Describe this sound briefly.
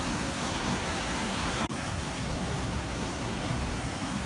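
Waterfall cascading over rocks: a loud, steady rush of falling water.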